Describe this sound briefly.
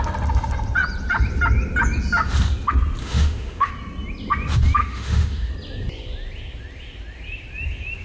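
Wild turkey gobblers gobbling again and again.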